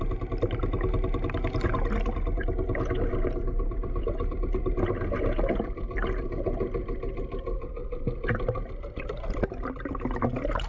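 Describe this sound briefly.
Fishing boat's engine running steadily.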